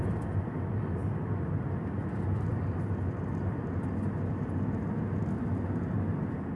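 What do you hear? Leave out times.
Cabin noise of an Airbus A321neo in flight: a deep, steady roar of engines and airflow heard from a window seat over the wing.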